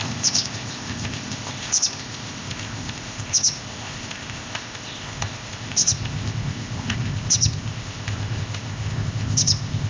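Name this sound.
wagtail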